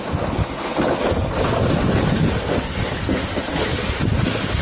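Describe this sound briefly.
Red plastic snow pusher sliding over thin snow and asphalt as it is pushed along.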